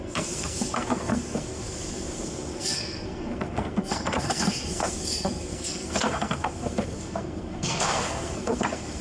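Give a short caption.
Irregular clicks, taps and light clatter of hands handling plastic parts in a car's engine bay, over a steady low hum.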